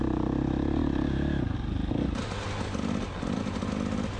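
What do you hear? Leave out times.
Dirt bike engine running steadily.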